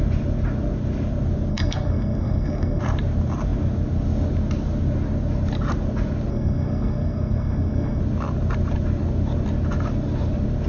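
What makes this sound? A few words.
hum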